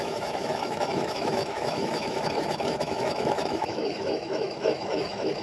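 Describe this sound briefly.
Paper towel crinkling and tearing as dried madder lake pigment is peeled and crumbled off it, a dense crackle of fine clicks.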